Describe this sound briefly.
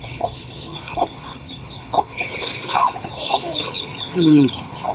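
Chickens clucking around a man eating soup: several short slurps from a metal spoon and many small clicks of the spoon against a metal bowl.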